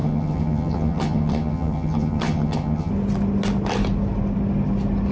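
A tarot card deck being shuffled by hand: a run of irregular, sharp card snaps and flicks over a steady low hum.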